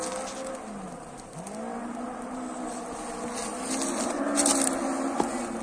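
Ford Escort Mk2 rally car's engine, heard at a distance while still out of sight, revving hard along a gravel stage. Its pitch dips about a second in, as the driver lifts or changes gear, then climbs again as it grows louder toward the end.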